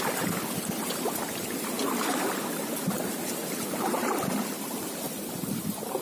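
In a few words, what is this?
kayak paddle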